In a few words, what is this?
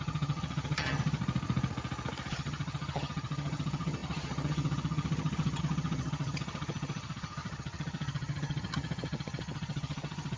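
small engine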